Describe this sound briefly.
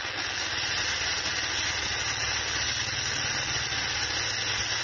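Proteck 250 MIG welder running gasless flux-core wire, set at 19 V and 100 A, arc welding a thick steel angle.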